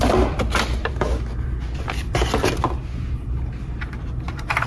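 Sharp plastic clicks and handling noise from a Nerf Rival XXII spring-action blaster as a foam round is loaded into its single-round breech. The clicks are scattered: the loudest comes about a quarter second in, a small cluster follows around two and a half seconds, and a pair comes near the end.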